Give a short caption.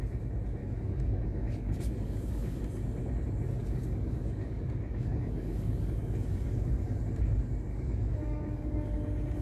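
Steady low rumble of a passenger train running at speed, heard from inside the coach: wheels on rails and the motion of the carriage.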